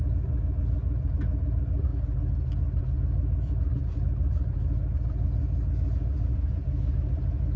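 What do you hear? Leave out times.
The engine of a 1968 Dodge D300 tow truck running steadily with a low rumble.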